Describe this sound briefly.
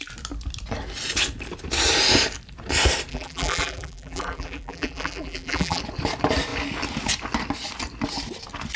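Close-miked eating sounds: chewing and mouth noises with utensils clicking on plastic lunchbox trays and cups.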